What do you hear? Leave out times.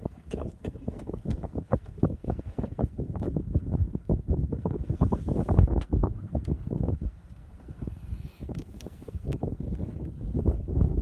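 Wind buffeting the microphone in irregular gusts, with choppy sea water slapping against the hull of a small wooden boat.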